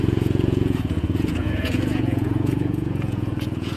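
An engine idling close by, a steady low throb that keeps going, with people talking faintly over it.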